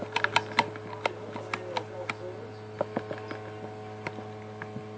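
Game controller buttons and sticks clicking under a player's thumbs: quick clicks, several a second at first, then sparser. A faint steady hum runs underneath.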